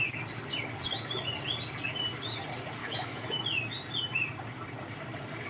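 A small bird chirping repeatedly: a quick run of short chirps that slide up and down in pitch, thinning out after about four seconds, over a steady low background hum.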